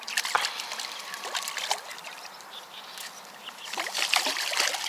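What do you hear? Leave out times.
A large carp, shot with a slingshot arrow and held on braided line, thrashing and splashing at the water's edge.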